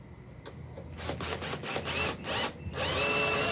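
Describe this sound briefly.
Cordless drill-driver working into a wooden board. It comes in short pulses of the trigger.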